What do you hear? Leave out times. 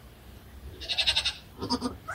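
Nigerian Dwarf goats bleating faintly.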